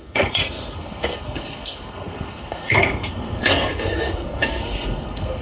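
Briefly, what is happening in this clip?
Metal spoon clinking and scraping against glass jars and an enamel bowl as peach jam is scooped out, in scattered sharp clinks.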